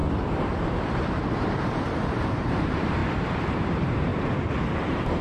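Surf breaking and washing up a beach: a steady, loud rush of noise.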